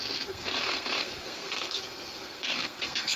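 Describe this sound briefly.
Wooden cabinet drawer being pulled and handled: several scratchy scrapes and creaks of wood sliding on wood, a few sharp clicks.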